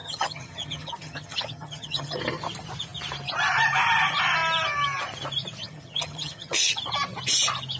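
A rooster crows once, about three seconds in, a call of about two seconds. Near the end come three loud, sharp cracks as a sow bites into a husked coconut at her trough.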